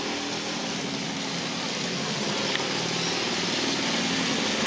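A small engine running steadily under a constant rushing noise, growing slightly louder.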